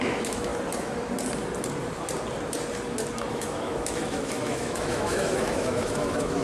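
Jump rope slapping the ring canvas in a quick, slightly uneven rhythm of about three sharp slaps a second, over a murmur of voices.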